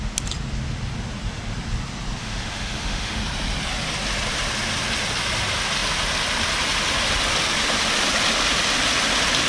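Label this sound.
fountain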